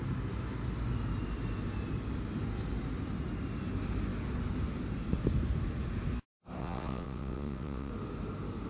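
Train running past with a steady low rumble. The sound cuts out for a moment about six seconds in, then the rumble resumes.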